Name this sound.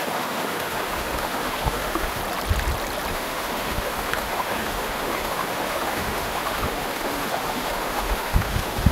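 stream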